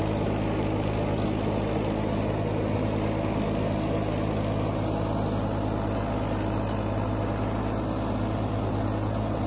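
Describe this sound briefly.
Farmtrac tractor's diesel engine running steadily under load while driving an 8-foot, 54-blade rotavator through soil. The engine holds an even pitch and does not bog down under the rotavator's load.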